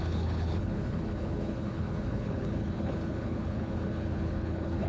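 Wind buffeting the microphone, a steady low rumble, with a faint steady hum running underneath.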